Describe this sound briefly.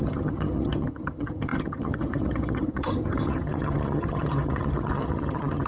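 Spicy radish braising liquid simmering and bubbling steadily in a stainless steel pot.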